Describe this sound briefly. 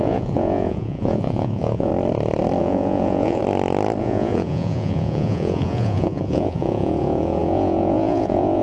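YCF SP3 pit bike's single-cylinder four-stroke engine heard from an onboard camera while racing, repeatedly revving up and falling off as the rider works the throttle through corners and straights.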